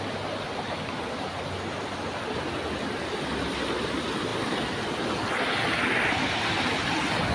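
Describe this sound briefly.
Shallow stream water rushing and splashing over a low concrete weir and around stepping blocks.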